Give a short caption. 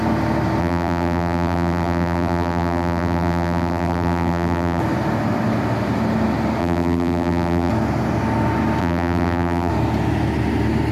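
Engine of a truck-mounted flash butt rail-welding machine running steadily, a constant drone with a steady whine in it; a higher tone in the whine drops out late on. No welding flash is heard.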